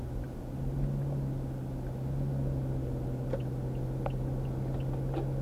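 Car engine drone and tyre and road noise heard from inside the cabin while driving, a steady hum that rises slightly about half a second in. A few faint clicks sound over it.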